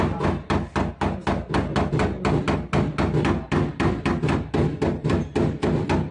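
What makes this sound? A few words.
hammer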